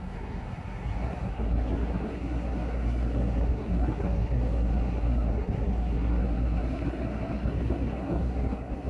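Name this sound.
boat engine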